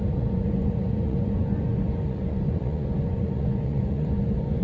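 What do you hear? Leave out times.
Cabin noise of a Boeing 737-800 on approach, heard from a seat over the wing: the steady roar of its CFM56-7B turbofan engines and rushing air, with a held engine hum of a few steady tones.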